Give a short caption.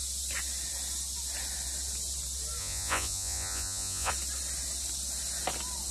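A steady high-pitched insect chorus from the tropical forest, with occasional sharp taps of footsteps on wooden stairs.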